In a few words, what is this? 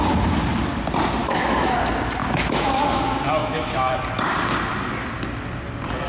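tennis ball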